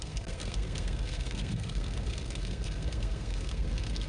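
Steady low rumble of a car driving on a wet highway, heard from inside the cabin, with rain ticking on the windshield.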